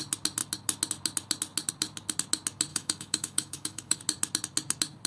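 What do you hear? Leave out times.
Palette knife mixing thick acrylic paint.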